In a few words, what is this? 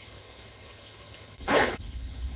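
drain water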